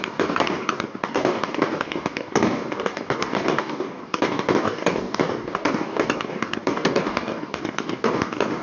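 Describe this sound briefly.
Fireworks going off in a dense, continuous barrage of bangs and crackles, with a low rumble under them.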